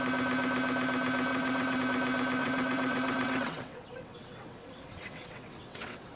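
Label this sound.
sewing machine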